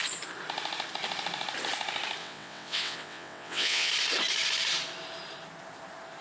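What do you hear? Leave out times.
Airsoft guns firing rapid full-auto bursts, each a fast rattle of shots.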